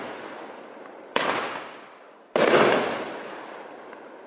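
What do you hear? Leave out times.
Shogun Glitter King 350 g fireworks cake firing its eight vertical shots.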